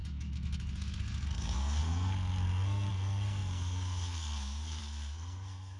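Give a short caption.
Gas-powered ice auger engine running steadily, with scattered clicks and clatter.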